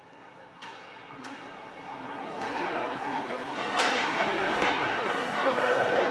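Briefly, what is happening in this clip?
Ice hockey game sound in an echoing rink.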